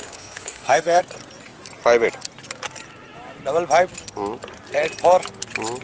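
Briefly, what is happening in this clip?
People talking in short phrases, with light metallic jingling and clinking running between the words.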